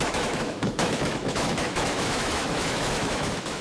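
A string of firecrackers going off in a rapid, continuous crackle of sharp pops, starting just after the start and easing off near the end.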